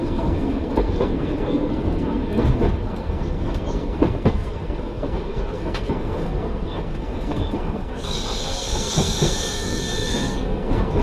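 Derby Lightweight diesel railcar running along the line: a steady diesel rumble heard from the cab, with the wheels clicking over rail joints now and then. A hiss lasts about two seconds near the end.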